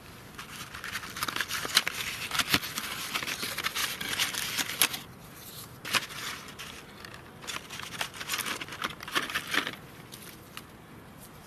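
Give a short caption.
Cardboard box and paper-wrapped firecrackers being handled.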